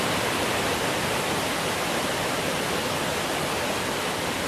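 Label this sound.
waterfall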